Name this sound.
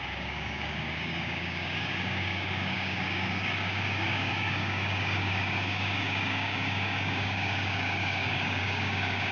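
motor grader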